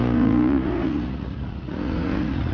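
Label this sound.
dirt bike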